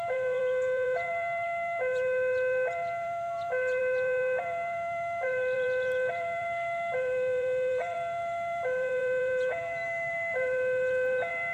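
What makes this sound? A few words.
level crossing alarm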